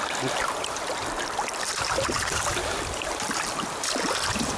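River current rippling and lapping close by, with scattered small splashes and ticks as a small hooked fish is reeled in across the surface.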